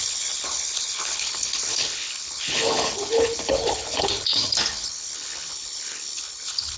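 Cumin seeds sizzling in hot oil in a pan: a steady hiss with scattered sharp crackles and pops, the loudest about halfway through, fading over the last couple of seconds.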